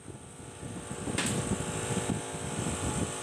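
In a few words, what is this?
hand tools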